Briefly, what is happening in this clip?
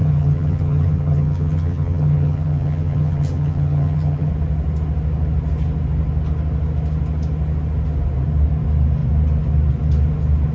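Diesel train's engine running with a steady low rumble heard from inside the passenger carriage.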